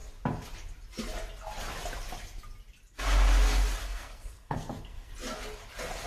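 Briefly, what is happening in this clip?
Jugfuls of macerated black gin, liquid with its botanicals, scooped from a plastic drum and poured into the open pot of a stainless steel still.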